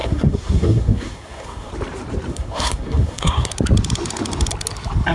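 Wind buffeting the microphone on a small boat at sea, a rumble with irregular low thumps over the sound of the water. About halfway through comes a quick run of fine clicks.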